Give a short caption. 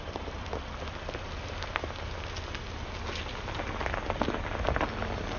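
2022 Chevy Colorado ZR2 crawling slowly off-road in four-wheel drive: a steady low rumble from the 3.6-litre V6 and drivetrain, with tyres crackling and popping over loose dirt and rock throughout.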